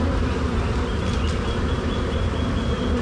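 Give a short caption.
Honeybees buzzing around an open hive, a steady hum.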